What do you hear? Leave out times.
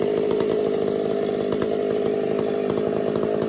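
Two-stroke chainsaw engine running steadily at high speed.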